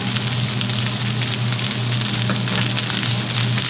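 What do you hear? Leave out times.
Rice frying in a hot wok: a steady sizzle over a low hum.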